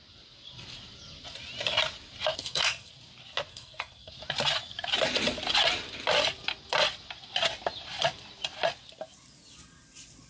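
Wooden spatula scraping and knocking against a metal frying pan and serving tray while stuffing is spooned into a raw whole chicken. The irregular string of sharp clacks and short scrapes starts about one and a half seconds in and stops shortly before the end.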